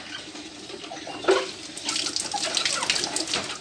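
Water scooped from a metal bucket with a plastic mug and poured over a motorcycle, splashing onto it and the wet concrete from about two seconds in. A short sharp sound comes about one and a half seconds in.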